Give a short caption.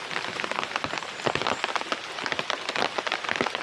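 Steady rain, with many sharp individual drop impacts heard close by over a constant hiss.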